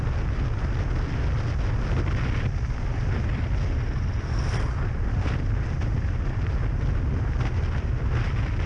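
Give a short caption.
Steady, heavy wind buffeting on the microphone from riding along a road, a dense low rumble with road noise under it.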